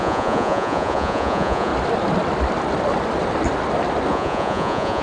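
Waterfall and creek water rushing steadily, a constant full splashing roar of fast-flowing cold water.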